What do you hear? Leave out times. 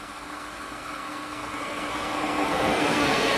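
Freight train led by Aurizon 6000-class diesel-electric locomotives approaching and passing.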